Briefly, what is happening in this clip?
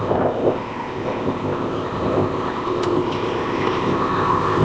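Toro Groundmaster 4100D mower's Kubota four-cylinder engine running steadily.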